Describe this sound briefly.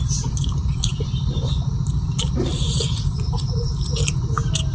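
Chickens clucking nearby.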